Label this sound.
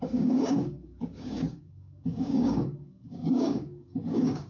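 spoke shave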